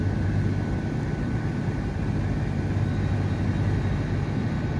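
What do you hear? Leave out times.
GWR Class 800 bi-mode train running on its underfloor diesel generator engines, standing at the platform with a steady low hum.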